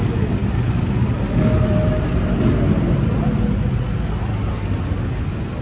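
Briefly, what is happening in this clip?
Busy city street ambience: a steady rumble of passing traffic, cars and buses, with the voices of passers-by talking.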